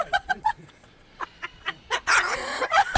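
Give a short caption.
White cockatoo calling: a run of choppy, speech-like squawks and cackles.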